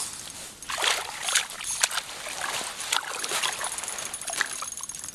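Water splashing and sloshing in an ice-fishing hole as a hooked brown trout thrashes at the surface and is lifted out by hand, in irregular splashes.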